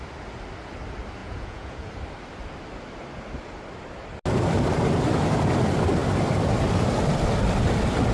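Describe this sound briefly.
Rushing river water: a fainter steady rush.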